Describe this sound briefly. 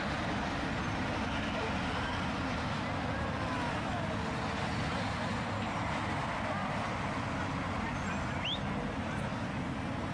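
Steady loud background din with indistinct voices mixed in, typical of a busy kebab shop dining room.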